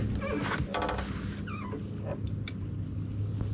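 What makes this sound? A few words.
fish handling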